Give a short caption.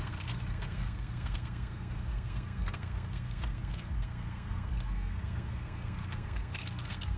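Steady low rumble inside a stopped car's cabin, with scattered light clicks and rustles of handling.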